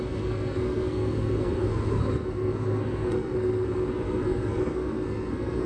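Aircraft engines running steadily: a loud, even rumble with a steady humming tone.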